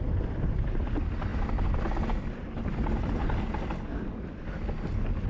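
Mountain bike descending a dusty dirt trail through berms: a steady low rumble of tyres on dirt, with scattered clicks and rattles from the bike, as picked up by an action camera riding along.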